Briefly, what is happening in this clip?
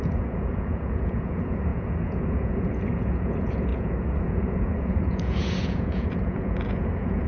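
Steady low rumble of outdoor riverside ambience.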